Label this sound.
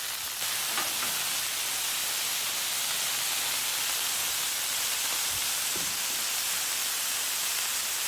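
frying burgers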